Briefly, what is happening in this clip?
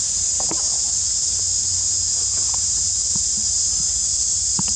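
Insects droning steadily at a high pitch.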